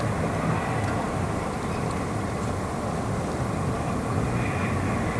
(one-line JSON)
{"title": "Riversdale Way, Newcastle upon Tyne, UK - Newburn Hough Industrial Estate", "date": "2020-02-08 14:02:00", "description": "Recorded near Hanson plant with a Tascam DR-05 placed in an WeatherWriter clipboard as a windshield. Noise of scrambling motorcycles from adjacent land.", "latitude": "54.97", "longitude": "-1.72", "altitude": "5", "timezone": "Europe/London"}